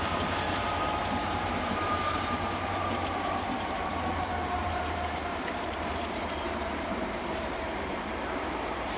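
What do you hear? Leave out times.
Class 67 diesel-electric locomotive and its coaches pulling out under power.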